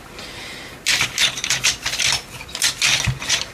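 Wooden pencils and markers clicking and rattling against each other and a desk holder as they are handled. A quick, uneven run of small clicks starts about a second in.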